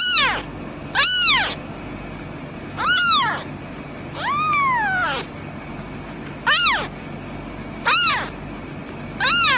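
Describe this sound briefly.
A kitten mewing.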